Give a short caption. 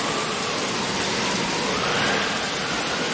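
Steady rain noise, even and unbroken.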